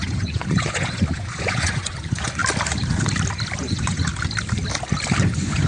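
A hooked fish splashing at the water's surface as it is drawn in by hand and lifted out near the end, over a low rumble of wind on the microphone.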